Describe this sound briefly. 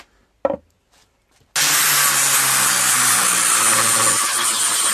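Angle grinder with an abrasive disc sanding and shaping a wooden hammer handle: a steady grinding rasp with a thin high motor whine.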